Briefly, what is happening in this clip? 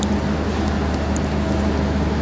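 Steady low hum with a fainter higher tone over it and a few faint ticks, the constant background noise of a large hall.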